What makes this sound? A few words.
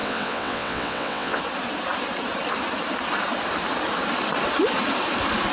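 waterfall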